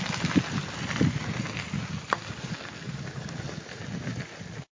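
Bicycle tyres rolling down a gravel road, a steady crackle of small stones with scattered ticks, and wind rumbling on the microphone. The sound cuts off abruptly near the end.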